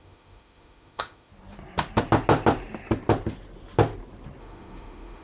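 Knocks of a wood-mounted rubber stamp being tapped and pressed down on the work table: a single knock, then a fast run of about seven, then one more.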